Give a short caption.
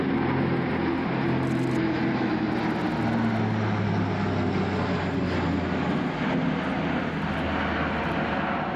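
Airbus A400M's four TP400 turboprop engines and eight-bladed propellers droning as the aircraft flies past overhead in a banking turn.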